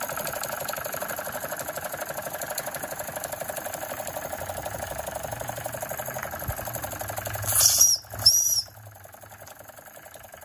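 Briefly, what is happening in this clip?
Jensen live steam engine running steadily, driving belt-driven accessories and a line-shaft transmission, with a fast, even mechanical clatter.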